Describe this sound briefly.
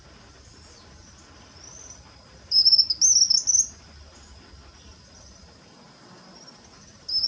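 White-throated kingbird singing.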